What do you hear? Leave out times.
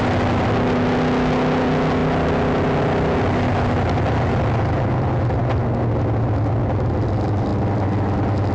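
Street stock race car's engine heard from inside the cockpit, running loud and fairly steady.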